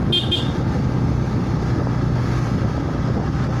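Steady engine hum and road noise of a vehicle moving along a mountain road, heard from on board. A short high toot comes about a third of a second in.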